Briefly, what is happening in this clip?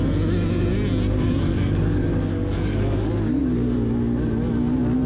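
Dirt bike engine running hard while being ridden, its pitch rising and falling constantly as the throttle is worked.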